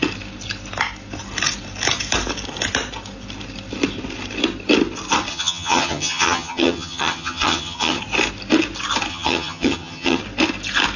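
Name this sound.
ice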